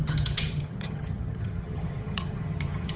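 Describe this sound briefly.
Metal hand tools clinking and clicking as they are handled and set down.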